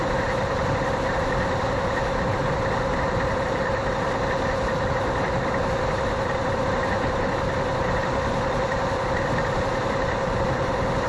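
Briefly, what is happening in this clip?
Steady engine and road noise inside a vehicle's cabin while driving at highway speed, with a constant mid-pitched hum over it.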